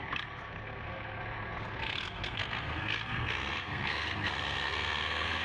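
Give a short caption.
Belarus 510 tractor's diesel engine running hard.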